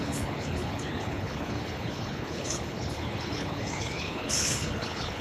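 Steady outdoor background noise with birds chirping; a faint rising whistle a little past three and a half seconds in and a short, sharp high chirp about four and a half seconds in.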